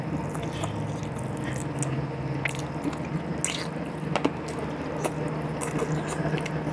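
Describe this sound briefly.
Close-up eating sounds: a man chewing and biting into boiled chicken, with many small wet mouth clicks and smacks, over a steady low hum.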